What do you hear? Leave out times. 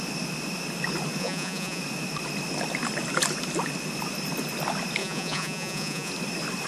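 Kayak paddle dipping into calm water.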